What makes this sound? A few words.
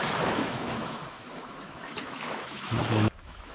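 pouring water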